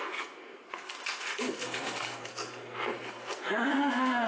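Crinkling and clicking of a plastic-wrapped item and paper being handled, in short irregular bursts. A brief vocal sound from a person comes near the end.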